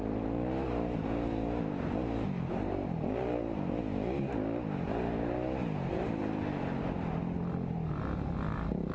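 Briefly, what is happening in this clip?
Dirt bike engine heard from on board, revving up and falling off over and over as the throttle opens and closes and the gears change.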